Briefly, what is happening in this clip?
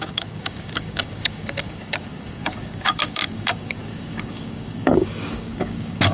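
Scattered light clicks and a few sharper knocks as a screwdriver drives a screw and a wooden-stocked rifle is handled.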